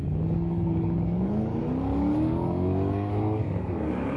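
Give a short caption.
Two BMW cars drifting in circles.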